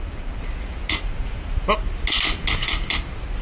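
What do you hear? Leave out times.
Airsoft gunfire.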